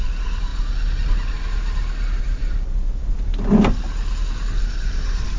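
Spinning reel being wound in, a steady whirring retrieve, over a constant low rumble. A brief louder sound comes about three and a half seconds in.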